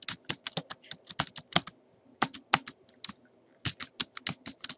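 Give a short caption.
Typing on a computer keyboard: quick runs of key clicks.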